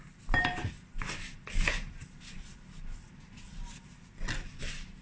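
Wooden spoon stirring and scraping crumbly flour-and-butter dough in a plastic mixing bowl, with several sharp scrapes and knocks against the bowl. The loudest come about a second and one and a half seconds in.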